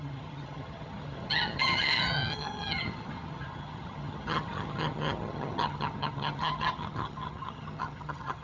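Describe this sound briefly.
Domestic geese calling.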